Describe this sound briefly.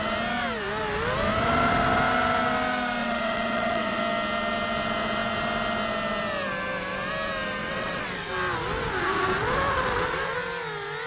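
FPV racing quadcopter's brushless motors and propellers whining, heard from the onboard camera.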